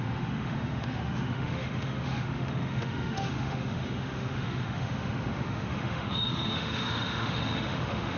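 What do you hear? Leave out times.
Steady traffic rumble from a nearby elevated highway.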